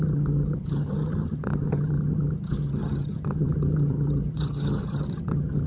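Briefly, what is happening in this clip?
Long-haired tuxedo cat purring close up.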